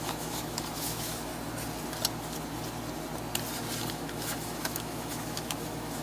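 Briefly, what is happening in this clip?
Light taps and clicks from pastry dough being pressed by hand into the cups of a metal muffin tin, over a steady machine hum.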